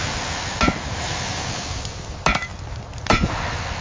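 Hammer striking hot metal on an anvil four times, in two pairs, each blow ringing briefly with a metallic clang, over a steady hiss.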